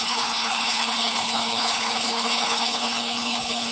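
Modified Suzuki Samurai off-roader's engine held at a steady high rev under load while it climbs through brush, a constant pitched drone with a dense rushing noise over it.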